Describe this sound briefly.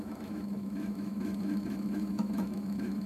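Benchtop drill press running with a steady electric motor hum while the bit drills into a block of wood.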